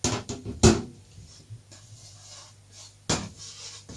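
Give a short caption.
Cookware knocks from a frying pan, wooden spoon and bowl.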